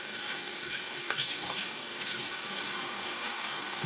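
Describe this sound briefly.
Cooking oil heating in a ceramic frying pan, giving a faint steady hiss with scattered small crackles as it comes up to frying temperature.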